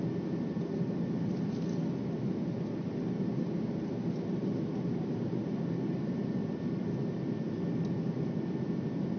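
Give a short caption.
Jet airliner cabin noise during the climb after takeoff: the engines and rushing air make a steady, deep roar, with a faint high steady whine above it.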